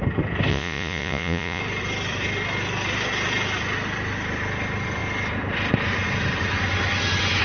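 Auto-rickshaw's small engine running steadily at road speed, heard from inside the open cab, with road noise.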